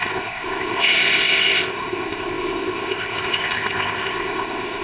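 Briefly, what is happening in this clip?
Scuba diver breathing through a regulator underwater.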